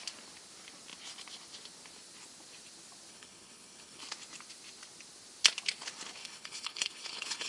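Small plastic bag being handled and crinkled by fingers. It is faint at first, then a sharp click a little past halfway is followed by a run of crinkles and ticks.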